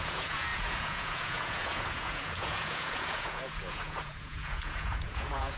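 Wind and water sounds aboard a bass boat on open water, with a low steady hum underneath and a few short clicks and knocks from the gear on deck.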